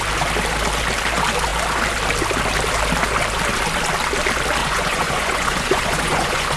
This small stream is located in a ghyll - a small but deep wooded valley in East Sussex. A public footpath bisects the stream and is crossed by a small bridge. The recorder was placed close to two small drops in the sandstone stream bed. We haven't had much rain recently so the flow was fairly light. There were several Blackbirds 'chinking' nearby. Tascam DR-05 with wind muff.
Heathfield, UK, 28 December 2016